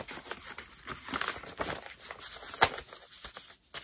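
Paper and card rustling and crinkling as mail is handled, with one sharp tap about three seconds in.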